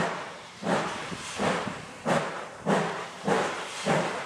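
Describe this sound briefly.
Ivatt Class 2MT steam locomotive working away from a start.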